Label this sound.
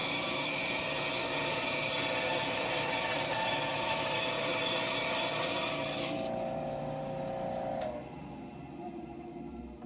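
bandsaw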